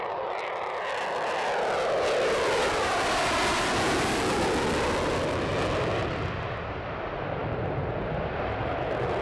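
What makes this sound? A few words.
jet engine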